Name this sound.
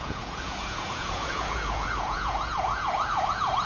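siren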